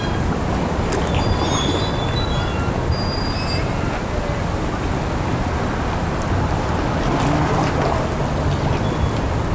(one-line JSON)
{"title": "Paseo de Isaac Peral, Águilas, Murcia, España - Aguilas Port", "date": "2021-02-27 13:19:00", "description": "A soundscape about the pandemic public expresion of people, we still wearing masks. The sound of the little blops of the water arround the parked boats, is a beautifull sound for being interpreted with flutes.", "latitude": "37.40", "longitude": "-1.58", "altitude": "6", "timezone": "Europe/Madrid"}